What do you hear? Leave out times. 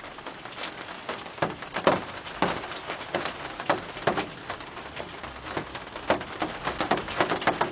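Rain falling on a greenhouse roof: a steady hiss with many irregular sharper drop taps.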